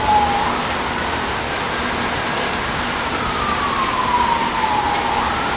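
Emergency-vehicle siren wailing, its pitch sliding slowly down and then jumping back up, two sweeps in all. A steady hiss runs underneath.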